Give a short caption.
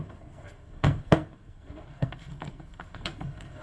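Plastic storage box and its snap-on plastic lid being handled.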